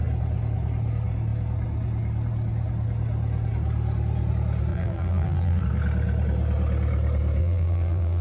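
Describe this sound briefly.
Twin-turbo C8 Corvette's 6.2 L LT2 V8 idling steadily just after its first start on a newly fitted twin-turbo kit.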